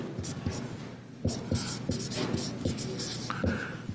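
Felt-tip marker writing on paper: faint scratching strokes with a series of light ticks as the tip meets the sheet.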